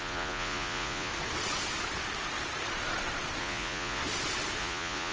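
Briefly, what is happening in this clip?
Steady rush of flowing water, like a small stream or spillway.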